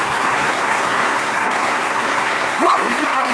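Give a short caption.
Studio audience applauding steadily, with a few voices calling out over the clapping.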